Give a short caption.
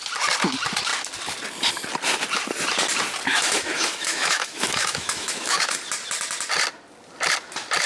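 Airsoft AK-pattern rifle firing in repeated rapid full-auto bursts, a fast rattle of shots broken by short gaps.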